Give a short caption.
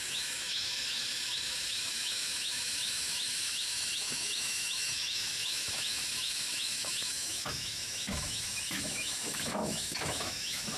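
Outdoor woodland ambience.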